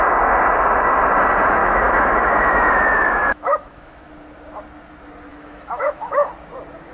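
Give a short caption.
Airbus A310 jet engines running at high power on the runway.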